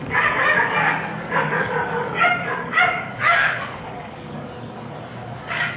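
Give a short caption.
Short, pitched animal calls repeated in bursts.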